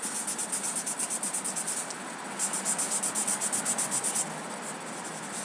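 High-pitched insect chirping, a rapid cricket-like pulsing that comes in two bouts of about two seconds each.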